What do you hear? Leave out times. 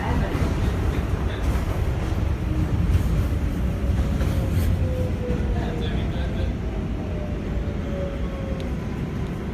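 Interior of an R142A New York subway car running on the rails: a steady low rumble of wheels and running gear.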